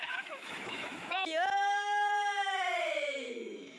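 Water splashing as a person plunges headfirst into shallow muddy water, followed by a loud, long held note that slides down in pitch near the end.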